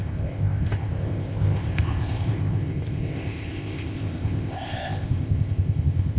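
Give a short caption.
Motorcycle engine running close by, a steady low rumble with a fast pulse that swells and fades.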